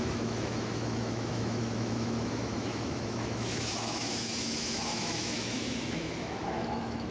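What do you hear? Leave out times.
Meitetsu electric train of 3100 and 3500 series cars at the station, giving a steady low electrical hum.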